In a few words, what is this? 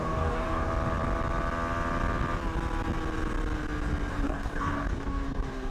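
motorcycle engine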